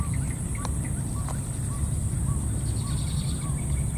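Baby macaque giving short, faint squeaky calls, about two a second, over a steady high-pitched drone and a low rumble.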